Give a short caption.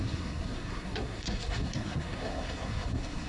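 Wind buffeting the microphone aboard a boat on open water, a steady low rumble.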